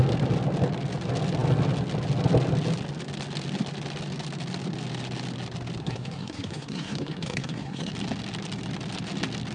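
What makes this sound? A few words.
rain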